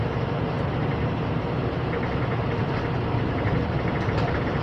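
Scania 440 truck's diesel engine running steadily under load at cruising revs, heard from inside the cab, with a light ticking rattle joining about two seconds in.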